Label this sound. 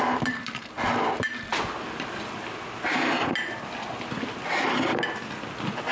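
cabbage packing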